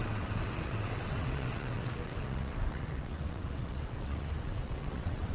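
Road traffic passing on a multi-lane avenue: a steady mix of car and truck engines and tyre noise, strongest in the low rumble, with no single event standing out.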